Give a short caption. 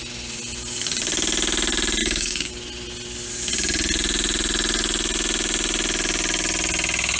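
Pneumatic hand-engraving handpiece (air graver) hammering its graver into a polished metal car door handle as it cuts the engraved lines.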